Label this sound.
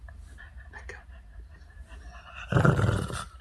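dog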